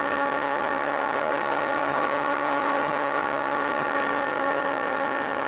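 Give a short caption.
Electric motor and propeller of a Popwing foam flying wing, heard through its onboard camera: a steady whine over wind rush.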